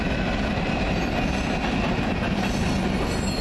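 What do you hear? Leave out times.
Freight train rolling past close by, a steady loud rumble of boxcars and hopper cars on the rails, with a thin high wheel squeal running through it.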